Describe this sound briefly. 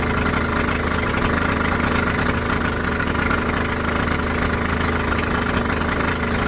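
Engine of a motorized outrigger fishing boat running steadily as the boat travels under way, its pitch and loudness unchanging.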